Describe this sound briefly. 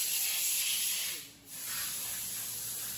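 Loud, steady hiss of pressurized air in an engine shop.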